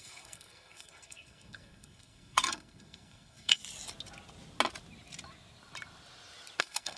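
Stainless steel tumblers lifted out of a steamer pot and set down on a stainless steel plate: four sharp metal clinks with a short ring, over a few seconds.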